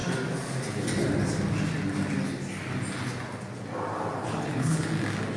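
Indistinct chatter: several people talking at once in low voices, too muddled to make out words.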